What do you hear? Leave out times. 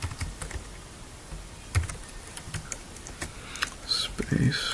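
Typing on a computer keyboard: irregular runs of key clicks throughout, with brief murmurs of a voice a couple of times.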